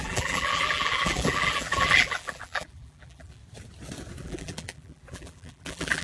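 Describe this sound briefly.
Wild junglefowl rooster calling.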